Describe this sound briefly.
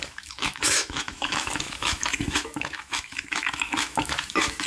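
A person eating malatang noodles close to the microphone.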